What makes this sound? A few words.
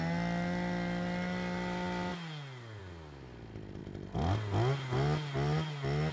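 brush cutter engine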